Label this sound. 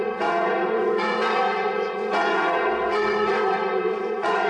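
church bell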